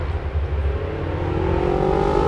Jacksons Ln, Scarborough, UK - olivers mount road racing ... 2021 ...
bob smith spring cup ... twins group A qualifying ... dpa 4060s to MixPre3 ...
22 May 2021, 12:11